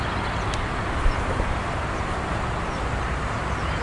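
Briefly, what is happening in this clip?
Outdoor dawn ambience.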